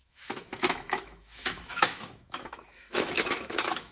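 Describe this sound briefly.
Irregular clatter of hand tools and small-engine carburetor parts being handled on a wooden workbench.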